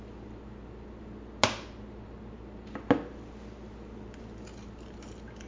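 Two sharp knocks of kitchen utensils, about a second and a half apart, as liquid dish soap is measured with a plastic measuring spoon and stirred into a glass mixing bowl. A steady low hum runs underneath.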